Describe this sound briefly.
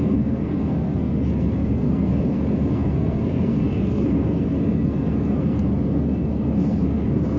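Cabin noise of an Airbus A321-212's CFM56-5B turbofan engines at takeoff thrust, heard from inside the cabin during liftoff and initial climb. It is a steady, low rush of noise with a faint high whine above it.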